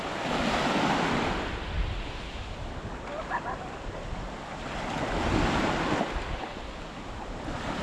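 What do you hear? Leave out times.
Small waves breaking and washing up a sandy beach.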